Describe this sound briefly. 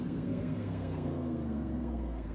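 Toyota LandCruiser 79-series single-cab ute's engine revving up and down hard as it pushes through a deep mud bog hole, with muddy water sloshing and spraying around the wheels. The revs climb and fall several times.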